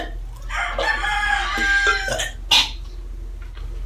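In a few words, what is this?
rooster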